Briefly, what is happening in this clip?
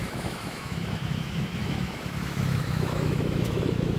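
Honda Click 125i scooter under way in city traffic.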